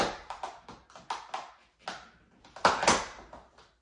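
Cordless cellular shade's headrail being worked loose from its snap-in mounting brackets: a string of uneven clicks, knocks and rattles, the sharpest just after the start and about two and a half seconds in.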